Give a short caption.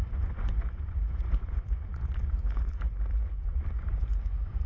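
Polaris RZR side-by-side driving on a gravel trail: a steady low engine and drivetrain drone with wind buffeting the hood-mounted camera.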